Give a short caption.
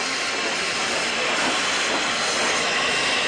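Steady, loud hiss of steam escaping from SECR P class 0-6-0 tank locomotive No. 323, standing with no exhaust beat.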